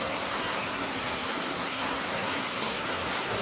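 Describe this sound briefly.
Steady rain falling: an even, unbroken hiss at a constant level.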